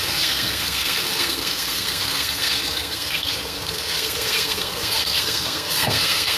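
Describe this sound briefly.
Breaded chicken pieces sizzling steadily as they fry in hot oil in a wok, turned now and then with wooden chopsticks.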